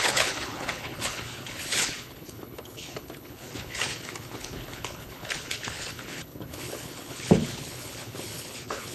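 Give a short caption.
Soft pats, taps and paper rustling from hands working biscuit dough on baking paper.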